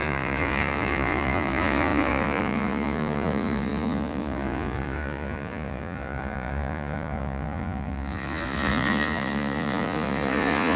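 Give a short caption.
Airbus A321 jet airliner passing low overhead on final approach.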